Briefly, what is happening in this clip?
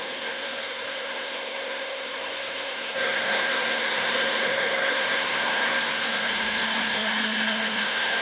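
Power tools working a cast aluminum bar.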